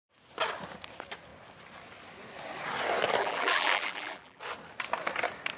A fs powerslide done with a skateboard on polished concrete, emiting that classic scratchy delicious sound
field, Powerslide, recording, skate, skateboard, skateboarding